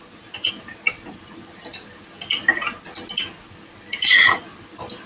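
Computer mouse buttons clicking faintly, a dozen or so sharp clicks, often in quick pairs or runs, with a short soft rushing noise about four seconds in.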